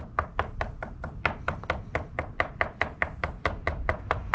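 A metal fork docking pizza dough: quick, even taps of the tines punching through the dough onto a wooden cutting board, about six a second.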